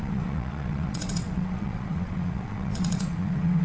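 Computer mouse clicking through folders in a file dialog: three short clusters of clicks, at the start, about a second in and about three seconds in. A faint steady low hum runs underneath.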